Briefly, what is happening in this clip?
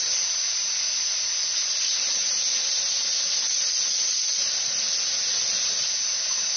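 Belt grinder running steadily with a constant high whine, and a louder hissing grind each time the G10 knife scales are pressed against the belt over the small wheel.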